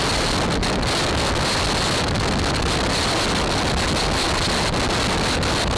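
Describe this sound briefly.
Loud, steady rush of wind over the microphone of a camera on a moving motorcycle at road speed, with the bike's running and road noise blended in.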